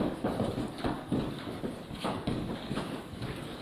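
Footsteps of heeled shoes on a wooden floor as a few people walk: a run of irregular clacking steps, about three a second, a little quieter toward the end.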